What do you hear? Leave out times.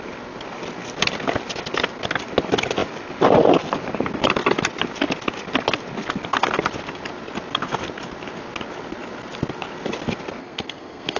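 Band clamps being fitted around a glued-up wooden box: plastic corner blocks clicking and knocking against the wood and the strap rustling.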